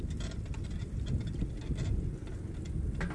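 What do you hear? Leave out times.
Wind noise on the microphone, a steady low rumble, with two short bursts of crackling rustle.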